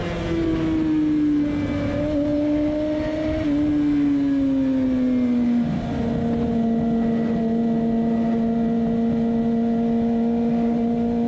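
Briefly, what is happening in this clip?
Sportbike engine heard from the rider's seat, with wind rushing over the microphone.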